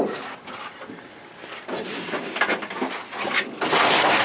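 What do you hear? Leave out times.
A large insulating sheet being peeled off a circuit board and rustling.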